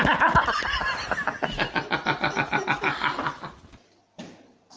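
Laughter in a quick, even run of ha-ha-has that trails off about three and a half seconds in.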